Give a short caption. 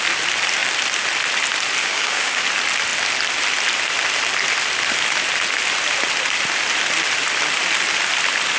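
Steady rain falling on the leaves of the forest canopy: an even hiss full of many small, separate drop ticks.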